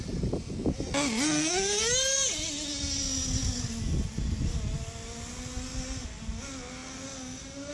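Traxxas T-Maxx 3.3 nitro RC truck's small two-stroke glow engine revving up hard a little over half a second in, its whine climbing steeply, then easing to a lower, fairly steady pitch, with another climb near the end. A dense low rumble sits underneath.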